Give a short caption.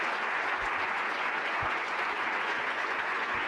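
A large audience applauding, a long, steady round of clapping.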